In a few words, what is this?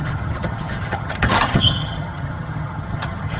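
footsteps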